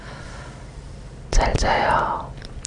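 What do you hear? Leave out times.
A woman whispering close to the microphone.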